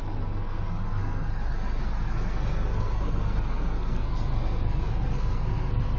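Steady low hum inside a stationary first-class railway passenger coach, with a faint steady high tone over it and a few light ticks in the middle.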